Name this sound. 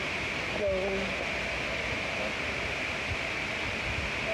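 voices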